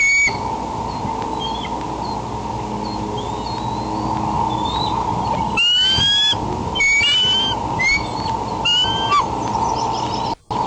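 Adult bald eagle calling: a short high call near the start, then several quick bursts of high, rising, chattering notes from about five and a half to nine and a half seconds in. Fainter high chirps recur throughout over a steady hum.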